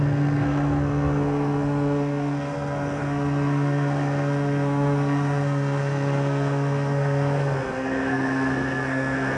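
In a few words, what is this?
RC plane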